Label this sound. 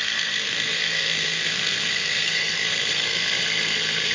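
air compressor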